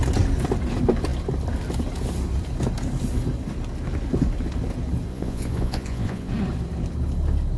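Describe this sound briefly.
A 4x4's engine and drivetrain rumbling low and steady, heard from inside the cabin as it crawls along a rough dirt trail, with scattered short knocks and rattles as it rolls over bumps.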